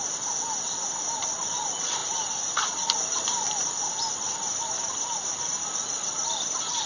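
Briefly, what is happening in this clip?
Insects trilling steadily in a continuous high-pitched drone.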